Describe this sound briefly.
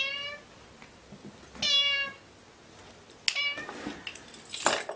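Ginger-and-white domestic cat meowing.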